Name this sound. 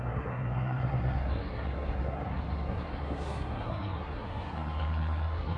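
engine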